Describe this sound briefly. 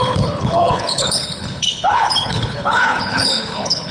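Basketball game in a large sports hall: the ball bouncing on the court amid indistinct calling and chatter from players and onlookers, all echoing in the hall.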